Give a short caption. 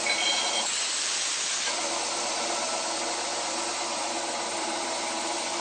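Gekon Mikro belt grinder running with a steady motor hum as a metal workpiece is ground against the open, unsupported stretch of its abrasive belt.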